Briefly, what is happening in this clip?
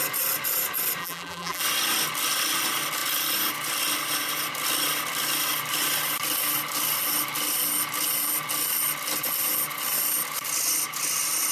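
Wood lathe, driven by an electric motor, spinning a large log blank while a hand-held chisel cuts into it: a steady scraping and rasping of the tool on the wood over the motor's hum, with shavings flying.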